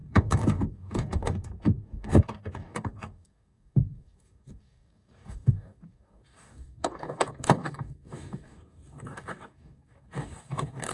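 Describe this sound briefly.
Hand-tool work on a car's front seat: a string of separate knocks, clicks and metal clatter from tools and loose parts, with quieter rubbing between.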